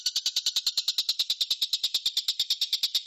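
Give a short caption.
Tengkek (kingfisher) calling in a harsh, rapid, tightly packed chatter of high-pitched notes, repeated without a break: the 'tembakan kasar rapet' call.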